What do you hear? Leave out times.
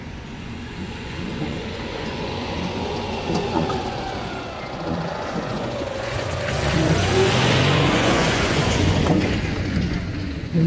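Citroën 2CV AK400 van's small air-cooled flat-twin engine running as the van drives past over a muddy gravel track, with tyre noise on the gravel.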